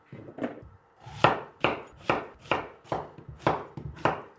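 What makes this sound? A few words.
knife chopping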